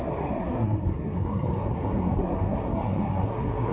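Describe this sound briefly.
Fiat Toro's 2.0 four-cylinder turbodiesel heard from inside the cab.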